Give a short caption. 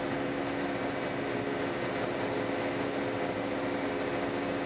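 Boat running on a 125 hp hydraulic thruster: a steady machinery drone that holds one pitch, over the rush of churning propeller wash.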